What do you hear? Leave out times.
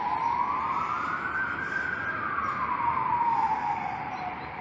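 Fire engine siren on a slow wail.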